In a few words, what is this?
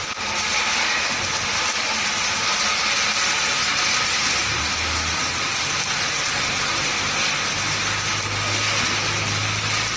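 truck reversing alarm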